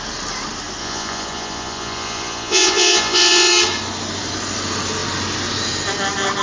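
A vehicle horn tooting twice briefly, then one longer blast, over the steady noise of passing tractors and trucks.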